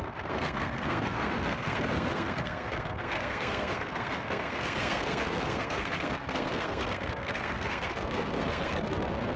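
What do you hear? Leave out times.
Strong wind buffeting the microphone over the steady rush of stormy surf breaking on the beach.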